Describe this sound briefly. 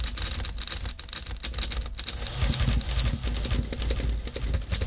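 Manual typewriter clattering.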